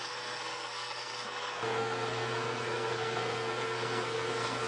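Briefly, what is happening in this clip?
Metal lathe running steadily while turning a brass bushing blank: motor and gear-train whine with a low hum, and the tool cutting brass.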